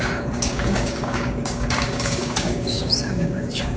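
Electric potter's wheel humming steadily as wet hands work the spinning clay, with faint squeaks and scattered light clicks. Near the end, wooden and metal tools clatter in a tool bucket.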